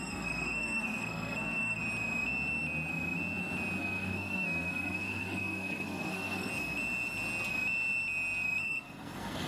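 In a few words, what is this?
container handler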